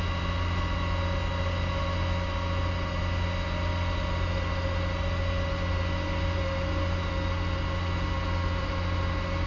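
HIMARS launcher truck's diesel engine running steadily at idle, a deep hum with a steady whine over it, while the launcher's hydraulic reload boom moves out.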